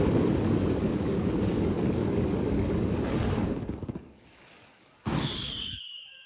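Rapid barrage of festival firecrackers crackling densely for nearly four seconds. After a short lull, another loud burst comes with a falling whistle, and the sound cuts out abruptly for under a second near the end.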